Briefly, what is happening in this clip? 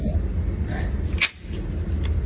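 Metal clicks and a sharp clack as a Glock 23 pistol is handled.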